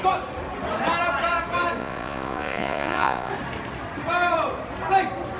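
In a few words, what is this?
marching cadets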